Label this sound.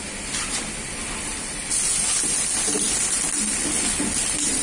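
frying food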